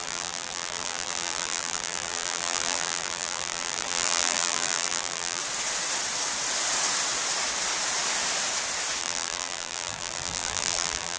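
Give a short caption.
Hailstones falling steadily onto a concrete path and lawn, a continuous hiss of pelting ice.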